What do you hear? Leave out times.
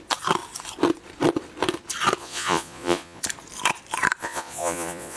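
Hard ice being bitten and chewed, close to the microphone: a fast, continuous run of sharp cracks and crunches as the chunks break between the teeth.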